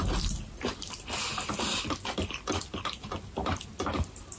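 Close-miked chewing and wet mouth sounds of a person eating, with irregular soft clicks and crackles.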